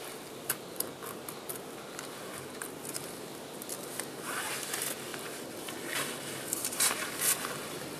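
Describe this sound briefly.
Handling noise from rigging a canvas poncho shelter: soft rustling of the canvas and cord, with scattered small clicks and several short rasping pulls.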